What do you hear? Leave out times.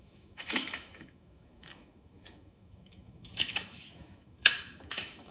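Printed paper pattern sheets rustling and sliding as they are handled and laid out, in several short bursts.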